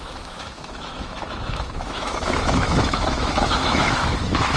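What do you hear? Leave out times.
Mountain bike descending a downhill trail at speed: wind buffeting the microphone over tyres rolling on dirt, with occasional knocks from the bike over rough ground.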